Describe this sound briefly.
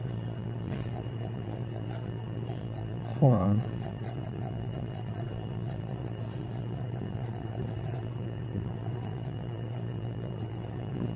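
Graphite pencil scratching on drawing paper in short, light sketching strokes, over a steady low hum.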